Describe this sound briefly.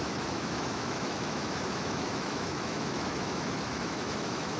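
A creek running fast over rocks: a steady, unbroken rush of white water.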